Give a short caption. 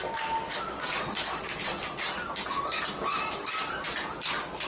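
A litter of five-week-old puppies scuffling together, with quick, irregular clicks all the way through and faint, short, high whimpers now and then.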